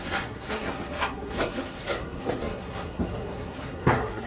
Slow Moving 1-Train Part 2 (interior ambiance)
The sound from inside a 1-train subway car, as it slowly moves through the tunnels between Chambers and Rector (heading southerly) in Lower Manhattan.
*If an MTA announcement is included in this recording, rights to use the announcement portion of this audio may need to be obtained from the MTA and clearance from the individual making the announcement.
west-side, NYC, metro, 1-train, announcement, Spanish-announcement, subway, ambiance, transit, railway-station, station, platform, departing